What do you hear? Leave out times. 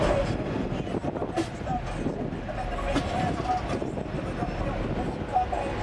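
A car's engine running low and steady as the Camaro creeps past at walking pace, with people talking in the background.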